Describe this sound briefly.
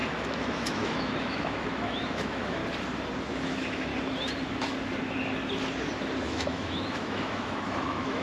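Small birds chirping now and then over a steady outdoor background hum, with a low drone that fades in and out.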